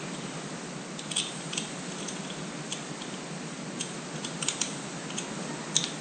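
Light, scattered clicks and ticks of fingers and a small tool working the rebound adjuster knob off the foot of a Fox 40 fork leg, over a faint steady hiss.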